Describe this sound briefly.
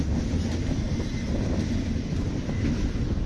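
Double-stack intermodal freight train passing close at speed: a loud, steady rumble of the container well cars.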